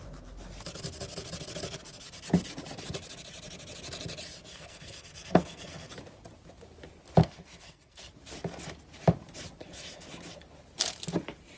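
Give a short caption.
Small engine parts and hand tools being handled at a workbench.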